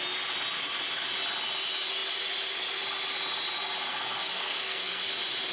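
Vitek electric hand mixer running at a steady speed, its beaters whirring through thin, liquid cake batter in a bowl, with a steady motor whine.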